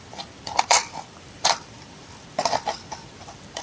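Sharp plastic clicks of a mock round being worked into a toy pistol's plastic magazine: one loud click about a second in, another just under a second later, then a few lighter clicks and taps.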